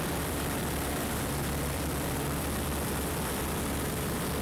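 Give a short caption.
Tecnam P92 ultralight's engine and propeller running at steady power, heard as a loud, unchanging drone from inside the cockpit.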